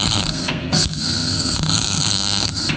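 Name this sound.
welder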